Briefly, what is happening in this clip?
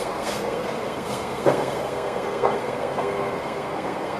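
A train running, heard from inside the driver's cab: steady running noise with scattered clicks and rattles.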